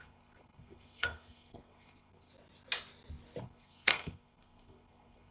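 Drafting tools, a plastic set square and a wooden ruler, being shifted and set down on the drawing sheet: four sharp knocks spread over about three seconds, the loudest about four seconds in.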